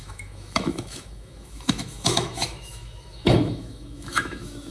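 A spoon clicking and scraping in a plastic jar of ground turmeric as it is scooped out: a scattering of short, sharp clicks, the loudest about three and a half seconds in.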